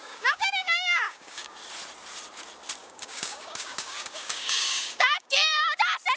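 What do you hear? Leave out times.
A young girl's high-pitched voice in three short spells of calls or exclamations without clear words. Between them comes a stretch of scraping and crunching snow as she digs into it with gloved hands.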